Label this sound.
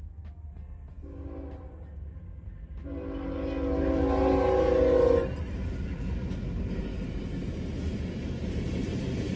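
train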